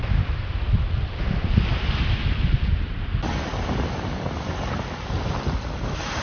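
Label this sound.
ocean waves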